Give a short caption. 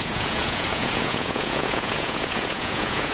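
Heavy rain pouring steadily onto dense foliage and wet, muddy ground, an even unbroken hiss.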